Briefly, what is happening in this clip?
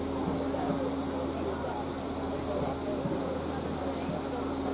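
Cab of LMS Jubilee class steam locomotive 45596 Bahamas standing with steam up. There is a continuous steady hiss and roar of steam and fire from the boiler backhead and open firebox, with a low steady hum and a steady tone underneath.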